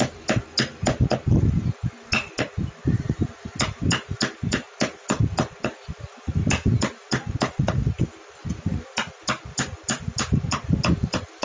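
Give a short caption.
Wood-carving chisel being struck by hand, cutting into a carved wooden elephant, in a run of sharp taps.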